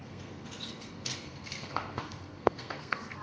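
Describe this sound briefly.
Scattered light clicks and knocks of a Tefal steam iron's plastic housing and metal parts being handled and fitted together.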